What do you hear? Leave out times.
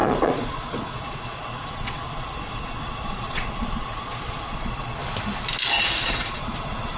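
Dried baby anchovies tipped from a metal strainer into a frying pan.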